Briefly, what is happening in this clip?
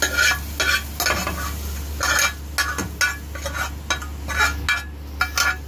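A steel ladle stirring and scraping through freshly tempered moong dal in a pan: a run of short scrapes and clinks against the pan.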